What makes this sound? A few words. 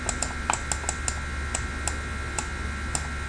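clicks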